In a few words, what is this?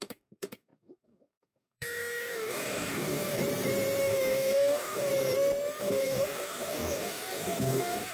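drill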